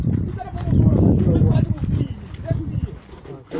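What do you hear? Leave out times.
People walking on dry sandy ground.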